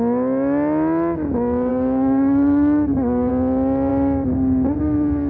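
Motorcycle engine under way, heard from the rider's position: the engine note climbs under acceleration, drops at a gear change about one and a half seconds in, then holds fairly steady with a few brief dips as the throttle is eased and reopened.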